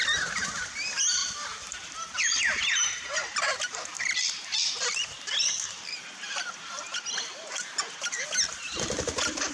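A feeding flock of parrots (rainbow lorikeets, crimson rosellas and king parrots) calling: many short, shrill screeches and chatter overlapping throughout. Wings flap as birds fly in and out, with a louder burst of close wing flutter near the end.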